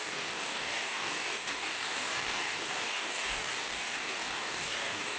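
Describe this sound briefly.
Heavy rain pouring steadily, driven by strong wind.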